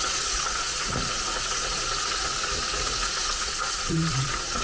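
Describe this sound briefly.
Battered shrimp tempura deep-frying in a pan of hot oil, a steady sizzle, with a few light clicks of the utensil as the cooked pieces are lifted out.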